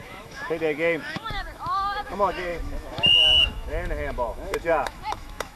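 A referee's whistle blows one short, steady blast about halfway through, louder than anything else. Around it, players and spectators call out across the field, and a few sharp taps come near the end.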